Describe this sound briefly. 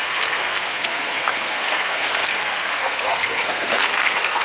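Small choppy waves lapping and splashing irregularly against a camera mount sitting just above the lake surface.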